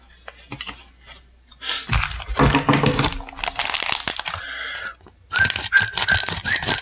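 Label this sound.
foil wrapper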